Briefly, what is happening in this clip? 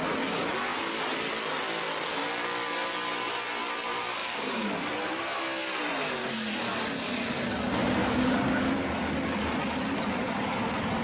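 First-generation Camaro drag car's engine idling with a steady drone.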